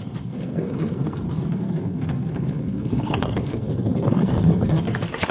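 Skateboard wheels rolling over rough, cracked asphalt: a steady gritty rumble with occasional faint clicks, a little louder about four to five seconds in.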